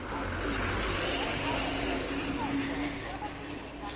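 Diesel engine of a BS-VI KSRTC bus running as it drives past at low speed; the rumble swells about a third of a second in and then holds steady with a faint engine tone.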